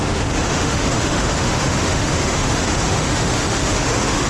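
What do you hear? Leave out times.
Steady, loud rush of a waterfall.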